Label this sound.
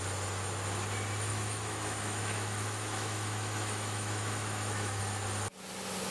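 wood grinder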